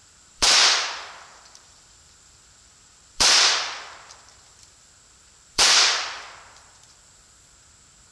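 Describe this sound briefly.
.22 LR revolver shots, an H&R 926.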